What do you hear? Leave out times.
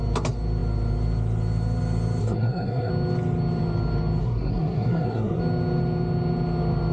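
Volvo EWR150E wheeled excavator's diesel engine running steadily under working load, with a steady hydraulic whine and a low rumble.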